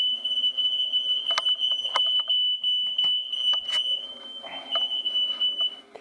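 Household smoke alarm sounding one continuous high-pitched tone, set off by smoke from a frying pan cooked with Frylight spray. A few sharp clicks sound over it, and it cuts off suddenly near the end.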